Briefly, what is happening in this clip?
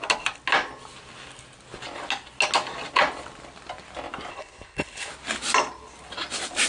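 Bicycle headset parts being worked on by hand: irregular metallic clicks, taps and short scrapes as the ball race and lock nut on the fork are handled and adjusted.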